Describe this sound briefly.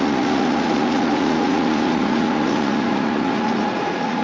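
Type 90 tank under way, heard from on board: its ten-cylinder two-stroke diesel engine and drivetrain running with a steady whine.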